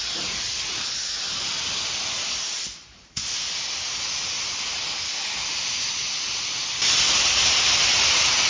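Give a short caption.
Compressed-air automotive paint spray gun hissing as it sprays, in long trigger pulls.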